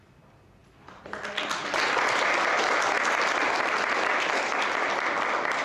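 A roomful of children and adults applauding after a speech: the clapping swells in about half a second in, holds steady and dense, and falls away at the end.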